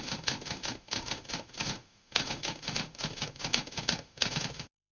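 Typewriter keys clacking in a quick, irregular run of several strokes a second, with a brief pause about two seconds in; the typing cuts off abruptly near the end.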